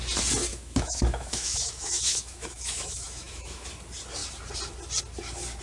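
Hardcover book being handled and opened, its paper dust jacket rustling and crinkling in short bursts, with a single knock about a second in.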